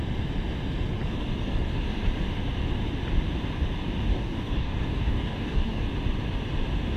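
Steady rush of water pouring over a river spillway weir, with wind buffeting the microphone.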